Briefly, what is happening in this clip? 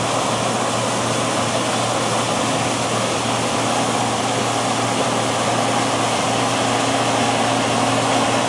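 John Deere C670 combine harvester running steadily while cutting oilseed rape: a constant low engine hum under a broad, even rush of machine noise.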